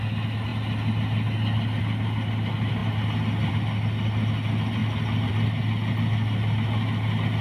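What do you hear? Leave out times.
Rice combine harvester, a 1545 model, running under load as it cuts paddy: a loud, steady low engine hum with the even churning of the threshing machinery.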